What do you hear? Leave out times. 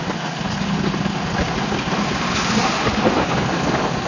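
Steady rush of wind buffeting the microphone over a motorcycle running along at road speed.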